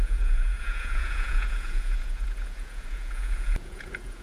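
Wind buffeting a helmet camera's microphone while skiing, with the hiss of skis sliding over snow. The rumble drops away suddenly about three and a half seconds in.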